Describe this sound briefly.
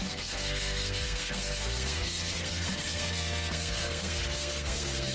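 120-grit sandpaper rubbed by hand over the rusty edge of a steel disc brake rotor.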